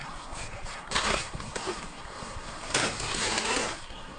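A treated wooden landscape timber scraping and grinding on the gravel bed of its trench as it is worked into place, giving a few harsh crunching scrapes about a second in and about three seconds in.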